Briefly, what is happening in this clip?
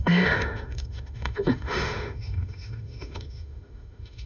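Soft rustling and light taps of corrugated cardboard and paper pieces being handled and laid onto a book cover.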